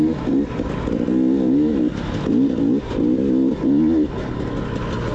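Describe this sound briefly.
Dirt bike engine being ridden hard, revving up and dropping back again and again as the rider works the throttle and gears.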